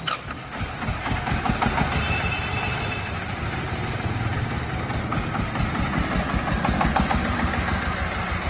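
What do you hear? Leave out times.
Single-cylinder diesel engine of a công nông three-wheeled truck (a 24 hp 'máy nổ') running with a fast, even beat.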